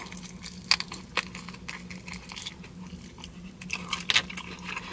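A person chewing a mouthful of grilled meat, with irregular soft clicks and smacks of the mouth.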